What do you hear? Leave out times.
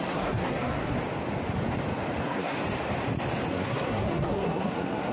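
Small Caspian Sea waves breaking and washing up a sandy shore in a steady wash, with wind buffeting the microphone in low, gusty rumbles.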